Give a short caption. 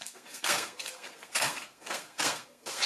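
Mechanical keyboard switches clacking.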